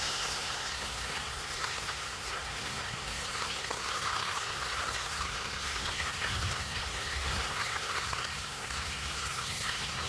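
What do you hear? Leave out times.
Whole Indian mackerel (bangda) sizzling and crackling steadily as they shallow-fry in hot oil in a pan.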